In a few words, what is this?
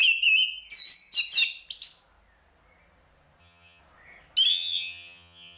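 thrush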